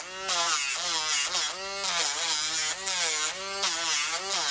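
A Dremel rotary tool with a sanding drum grinding down a dog's toenail. Its whine dips in pitch and recovers several times as the drum is pressed to the nail and eased off.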